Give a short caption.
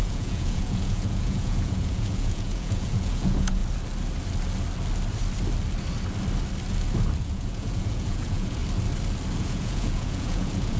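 A car driving on a wet road in the rain, heard from inside the cabin: a steady low rumble of road and engine noise with a faint hiss above it.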